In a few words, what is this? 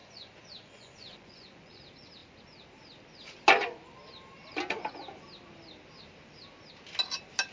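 chicken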